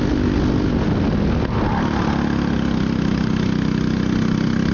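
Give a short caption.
Briggs & Stratton LO206 four-stroke single-cylinder kart engine running hard, heard from on board.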